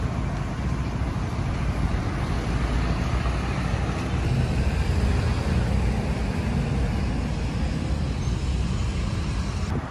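Steady city traffic noise: a dense, continuous rush with a heavy low rumble.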